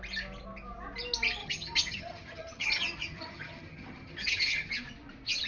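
Lovebirds chattering in repeated bursts of short, shrill squawks and chirps.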